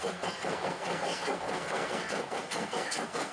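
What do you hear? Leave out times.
Two German 2-10-0 steam locomotives, DR classes 52 and 50, double-heading a passenger train up a steady gradient. First comes a steady distant rumble as the train works past.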